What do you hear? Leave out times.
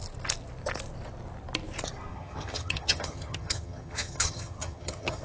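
Close-miked eating of curry-soaked rice by hand: chewing with many short crisp crunches and wet mouth clicks.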